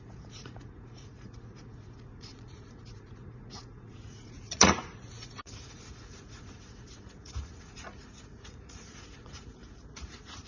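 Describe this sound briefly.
Soft rubbing and scraping of dough being rolled by gloved hands on a wooden cutting board.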